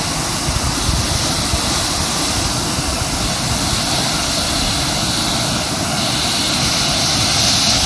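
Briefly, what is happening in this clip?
Steady rushing roar of a tall waterfall plunging into a rocky pool, unbroken and even throughout.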